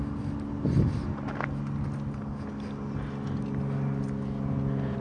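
Car engine humming steadily under road rumble as the car drives slowly; the engine note drops about a second in.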